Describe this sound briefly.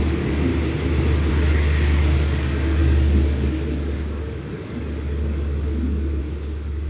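Diesel-hauled passenger train pulling out of the station, its carriages rolling past with a steady low rumble.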